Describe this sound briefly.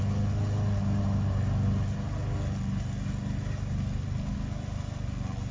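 Black Shark 800 remote-control tracked slope mower's 764 cc two-cylinder petrol engine running steadily as it mows along a stand of tall reeds.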